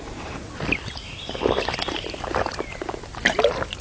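A person taking a drink: liquid sloshing in a container and swallowing, with a few small handling knocks.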